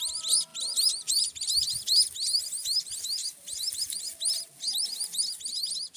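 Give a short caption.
Munia (bondol) nestlings begging.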